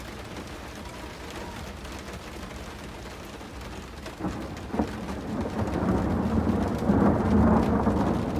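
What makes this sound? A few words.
thunder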